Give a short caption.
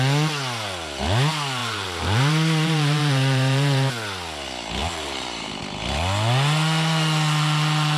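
Stihl MS170 two-stroke chainsaw bucking a felled trunk into logs. The engine revs up to full throttle for each cut and falls back to idle between cuts, several times over.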